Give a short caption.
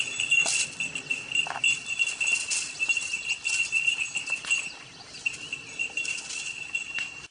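Small bells jingling continuously as a herd of dairy goats walks.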